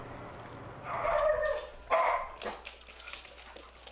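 A dog barking twice, a longer bark about a second in and a short one about two seconds in, followed by quick light clicking of dogs' claws on a hardwood floor.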